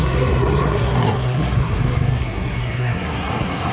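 A motorcycle engine idling steadily: a low, even hum with no revving.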